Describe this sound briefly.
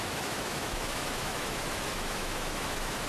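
Steady, even rushing noise with no distinct events.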